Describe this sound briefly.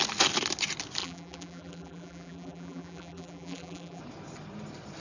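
Foil trading card pack wrapper being torn open and crinkled.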